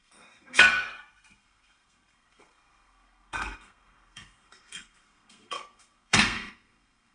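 Metal cake mould and a ceramic plate knocking and clanking on a kitchen counter as a baked quesillo is turned out of its mould: several sharp knocks with a short metallic ring, the loudest about half a second in and again about six seconds in, with lighter clicks between.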